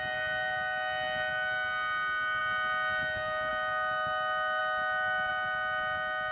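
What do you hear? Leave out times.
Demolition warning siren held at full pitch in one long steady wail, several tones sounding together as a chord. It is the pre-blast warning before the building is brought down.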